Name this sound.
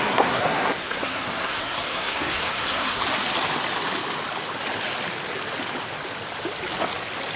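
ambient noise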